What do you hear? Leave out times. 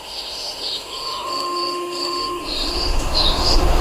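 Crickets chirping in a field, with a few short bird chirps.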